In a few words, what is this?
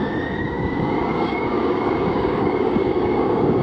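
jet engine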